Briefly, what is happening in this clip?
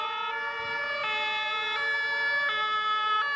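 German two-tone fire-engine sirens (Martinshorn) sounding their alternating high-low notes as fire engines pass.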